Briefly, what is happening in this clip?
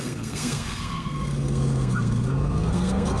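2002 Chevrolet Camaro SS's 5.7L LS1 V8 running through a Flowmaster exhaust while driven. Its pitch falls and rises several times as it revs and shifts.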